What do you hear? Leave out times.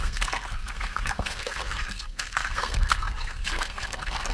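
Water sloshing and splashing in a plastic tub as leafy greens (saag) are swished and rinsed by hand in river water.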